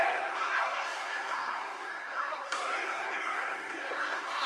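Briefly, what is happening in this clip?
Gym noise during a youth basketball game: overlapping voices of players and spectators in an echoing hall, with a basketball bouncing on the court and scattered short knocks and thuds.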